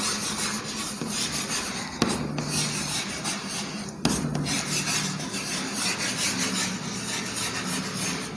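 Chalk scratching on a blackboard as words are written by hand, with a couple of sharper strokes along the way.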